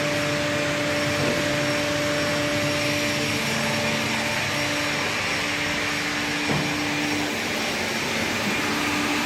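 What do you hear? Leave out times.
Automatic CNC metal-cutting band saw with its hydraulics running through an automatic cutting cycle.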